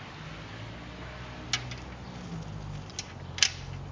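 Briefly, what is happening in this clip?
Scattered metallic clicks and knocks of hand tools and valvetrain parts as a new rocker arm is fitted into an open cylinder head under the camshaft.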